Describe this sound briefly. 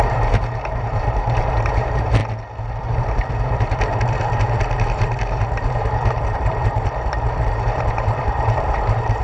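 Bicycle rolling along a concrete path, picked up by a handlebar-mounted GoPro Hero 4.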